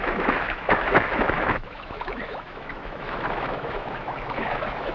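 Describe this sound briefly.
Water splashing from a man swimming across a river while pushing a small log raft.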